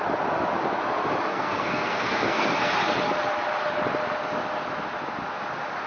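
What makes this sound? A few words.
jet engine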